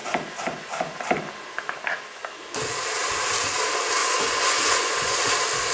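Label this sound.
knife chopping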